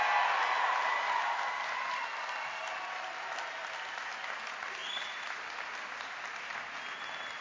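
Large crowd applauding and cheering in an auditorium, loud at first and gradually dying down. Two short high whistles near the middle and near the end.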